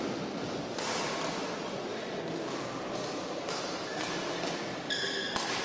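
A badminton rally: rackets hit a shuttlecock several times in quick exchange, with a smash at the start, over a steady background hum from the hall. A short high squeak, like a shoe on the court, comes a little after five seconds, followed by one last sharp strike.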